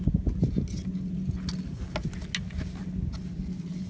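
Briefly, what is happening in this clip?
Light clicks, taps and scrapes of wire and small parts being handled against a PVC pipe, over a steady low hum and rumble.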